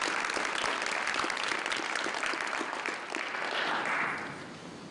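Audience applauding, a dense patter of hand claps that thins out and dies away about four seconds in.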